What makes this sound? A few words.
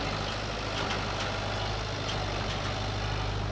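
tractor engine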